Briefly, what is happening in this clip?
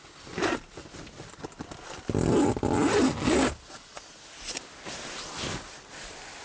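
Blankets, a puffy jacket and nylon rooftop-tent fabric rustling as a person moves about and gets up, with zipper pulls.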